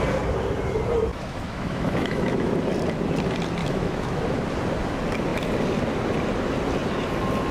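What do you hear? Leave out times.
Steady rushing noise of wind on the microphone mixed with traffic along a pickup lane.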